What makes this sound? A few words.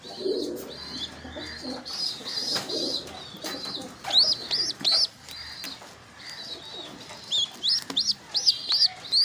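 pigeon squab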